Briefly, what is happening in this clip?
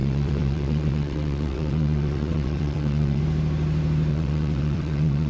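Small fishing boat's motor running steadily under way, a constant low drone, with the rush of water and wind over it.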